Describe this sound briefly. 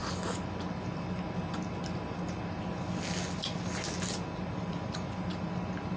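Close-up eating of ripe yellow watermelon, melon and pineapple: small wet bites, chewing and mouth clicks.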